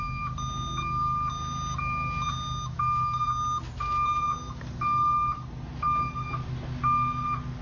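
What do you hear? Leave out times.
Tri-axle dump truck reversing.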